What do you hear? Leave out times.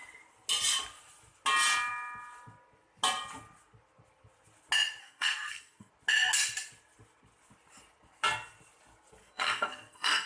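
Metal slotted spatula striking and scraping a wok during stir-frying: irregular clanks, about twenty in all, many with a brief metallic ring after them.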